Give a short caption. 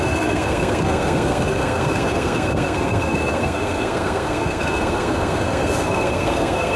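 Class 20 diesel-electric locomotive's English Electric engine running steadily as it pulls slowly away, with a steady high whistle over the engine.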